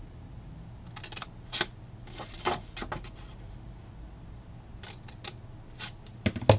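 Scissors snipping into thin cardstock: a handful of short separate cuts with paper rustling between them, and a louder knock near the end.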